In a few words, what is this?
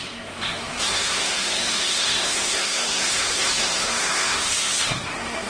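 hiss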